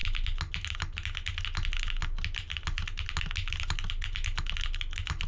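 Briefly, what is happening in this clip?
Steady, fast typing on a Phoenix R1 custom mechanical keyboard with a brass base, ABS plate and lubed Cherry MX Black linear switches. It makes a continuous stream of quick keystroke clacks.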